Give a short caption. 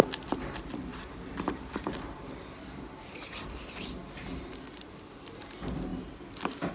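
Foam-bead slime being squished and poked by hand in a plastic tub: faint, scattered crackles and sticky pops.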